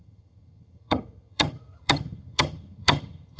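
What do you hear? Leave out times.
Hammer driving nails into rough-cut wooden barn siding.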